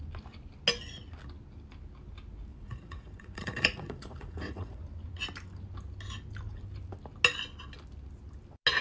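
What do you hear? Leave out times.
Knife and fork clicking and scraping on a ceramic plate while cutting tuna-and-cheese toast, with close chewing and crunching of the toast between the irregular sharp clinks.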